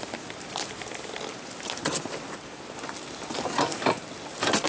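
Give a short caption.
Collie puppies scuffling and wrestling on padded floor sheets: scrabbling paws, light knocks and crinkling of the pads.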